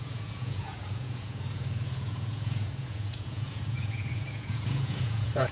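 A small engine running steadily with a low rumble that stops abruptly near the end.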